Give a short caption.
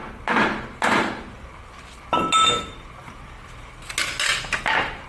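Hammer blows on a wooden block held against a diesel engine block.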